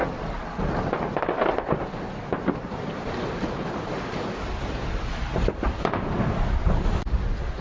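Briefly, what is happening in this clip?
Aerial firework shells bursting.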